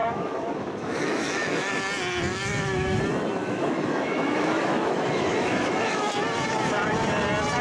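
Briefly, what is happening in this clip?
Several junior autocross buggies racing on a dirt track, their engines revving up and down in pitch as they accelerate and back off.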